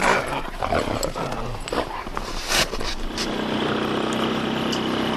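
Alaskan husky sled dogs playing in the snow, with excited yips and scuffling for the first three seconds. About three and a half seconds in, a steady engine drone takes over: the snowplow vehicle running as its front blade pushes snow.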